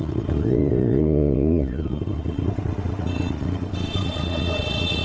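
Triumph Daytona 675's three-cylinder engine running in slow traffic, with a brief rev about half a second in that climbs for a second and then cuts off. A high steady tone joins near the end.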